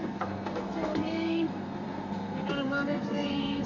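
Sailing yacht's inboard diesel engine running steadily under way while motor sailing through a swell. Two sharp knocks, about a second in and again near three seconds, come with a few short squeaky sounds.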